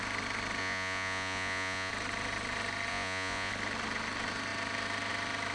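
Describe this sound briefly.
Nitro glow engine and rotor of an X-Cell 60 radio-controlled helicopter, heard from a camera mounted on the helicopter.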